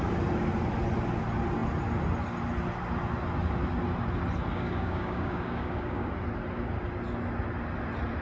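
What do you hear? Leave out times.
Rail grinder train's diesel engines running as it moves away along the track: a steady low drone with a few held tones, slowly fading.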